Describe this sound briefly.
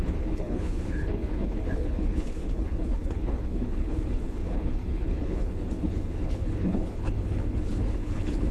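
A CNR sleeper train moving along the track: a loud, steady rumble and rattle of the running train.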